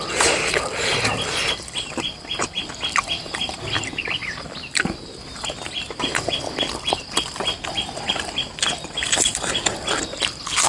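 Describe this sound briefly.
A man chewing and eating close to the microphone: wet mouth smacks and chewing clicks that come unevenly throughout.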